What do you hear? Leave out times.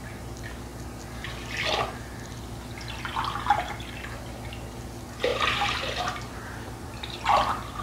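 Water poured a glassful at a time into a stainless steel pressure cooker holding washed semolina, heard as about four short, faint splashing pours.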